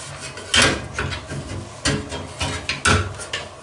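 Steel top frame of a Fractal Design Define S2 Vision PC case being worked into the chassis by hand, the metal clacking and rattling against the case. There are two sharp knocks, one just under a second in and one about three seconds in, with lighter clicks between.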